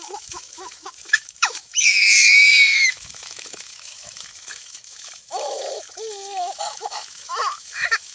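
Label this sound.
baby laughter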